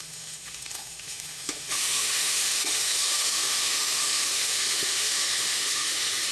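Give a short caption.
Spiced oil frying in a pot with a quiet steady sizzle.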